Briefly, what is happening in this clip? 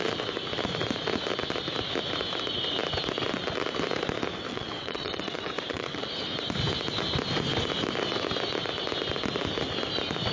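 Aerial fireworks display: a dense, unbroken barrage of shell bursts, bangs and crackling, many reports overlapping with no pause.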